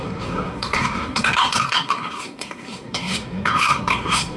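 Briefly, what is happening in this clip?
Metal spoon scraping and clinking against a stainless steel measuring cup as mayonnaise is scraped out of it into a glass bowl.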